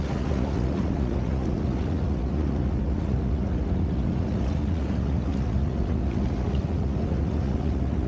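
A motorboat's engine running steadily under way, a low hum, with the rush of water churning in its wake.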